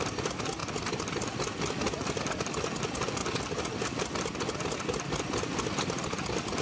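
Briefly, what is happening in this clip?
Vintage hopper-cooled single-cylinder stationary engine running steadily at an even beat.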